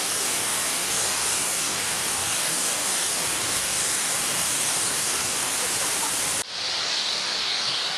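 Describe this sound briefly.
Loud, steady rushing of a waterfall and its river.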